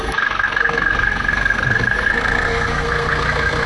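Mercedes-Benz W123 240D's four-cylinder diesel engine idling steadily, freshly started after the glow plugs were held.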